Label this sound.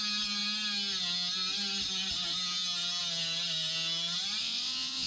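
cut-off tool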